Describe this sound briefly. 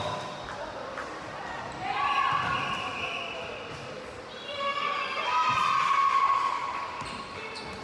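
Volleyball rallies: the ball struck again and again by players' hands and arms, with players shouting calls.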